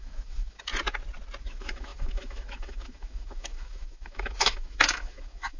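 Small clicks and scrapes of screws and a screwdriver being handled against the plastic inner panel of a motorcycle fairing, with a few louder scraping rustles about a second in and twice near the end, over a low steady hum.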